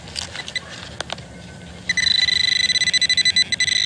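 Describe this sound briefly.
Metal detecting pinpointer (Whites Bullseye TRX) sounding a steady high alert tone while held on a target in the hole.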